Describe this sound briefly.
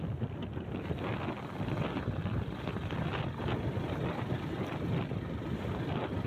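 Riding on a motorbike: steady wind buffeting the microphone, with the engine and road noise running underneath.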